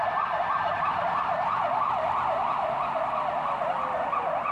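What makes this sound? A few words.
police siren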